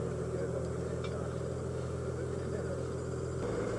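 Small dive boat's engine idling with a steady low hum, with faint talk among the divers on board; the hum shifts about three and a half seconds in.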